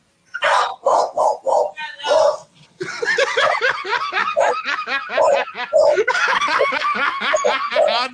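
Men laughing hard, first in short repeated bursts, then in continuous overlapping laughter from about three seconds in.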